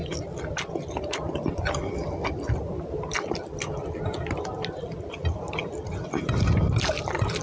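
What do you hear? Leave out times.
Wet squishing and squelching of a bare hand mashing and mixing rice with fish curry gravy on a plate, a steady run of small sticky clicks, mixed with close chewing.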